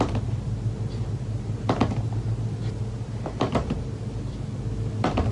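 Light taps and small knocks of painting supplies being handled, a few seconds apart, over a steady low room hum.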